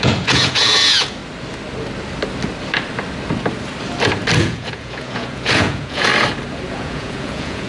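Cordless drill with a socket on an extension spinning in short bursts as it backs out the 10 mm nuts holding a car's side mirror to the door. The bursts come in two groups, a few in the first second, the longest with a steady motor whine, and more about four to six seconds in.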